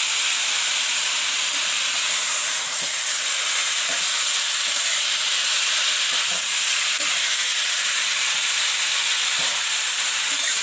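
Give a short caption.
Chicken pieces sizzling steadily in hot oil and curry paste in an aluminium electric wok as they are stir-fried with a metal spoon.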